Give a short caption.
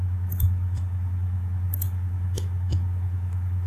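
Several scattered computer-mouse clicks over a steady low electrical hum.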